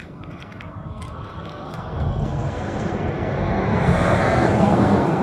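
A motor vehicle passing on the road, its engine hum and tyre noise swelling over a few seconds to a peak near the end, then starting to fade. A few small, sharp clicks near the start.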